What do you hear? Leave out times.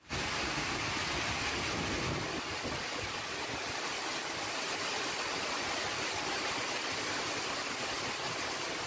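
Heavy rain pouring down in a steady, dense hiss, pelting the parked cars and ground.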